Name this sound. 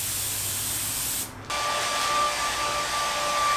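spray gun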